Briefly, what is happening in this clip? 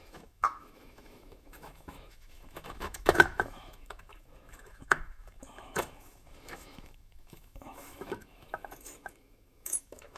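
Irregular metal clinks, scrapes and knocks of brass wall-elbow fittings being fitted onto their metal mounting plates by hand.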